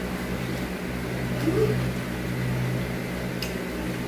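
Steady low hum in a quiet room, with a brief soft murmur a little under two seconds in and a faint click near the end.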